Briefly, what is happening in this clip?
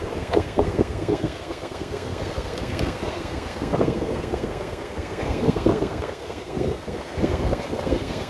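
Wind buffeting the microphone in uneven gusts, with surf in the background.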